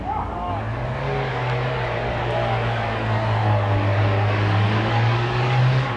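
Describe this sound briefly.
Holden Monaro engine running steadily at raised revs.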